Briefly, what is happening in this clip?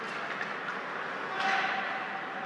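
Ice hockey rink ambience in an echoing arena: a steady din of play, with several sharp knocks and a few distant voices.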